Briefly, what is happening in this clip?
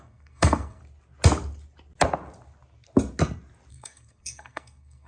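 Whole roasted lamb carcass being torn apart by hand.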